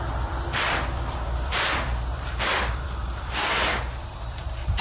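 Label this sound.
swishing strokes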